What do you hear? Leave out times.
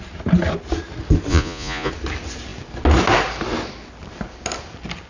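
Tools and wooden parts being handled and set down on a workbench: a string of knocks and clatters.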